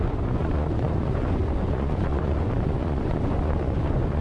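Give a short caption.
Steady road and wind noise from a moving vehicle, a constant low rumble with wind on the microphone.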